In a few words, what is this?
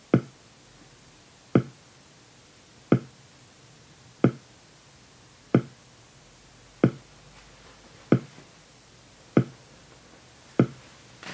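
click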